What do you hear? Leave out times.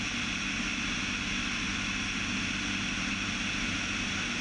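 Light propeller aircraft's engine and propeller running steadily in cruise, picked up by a camera mounted on the airframe along with the rush of the airflow.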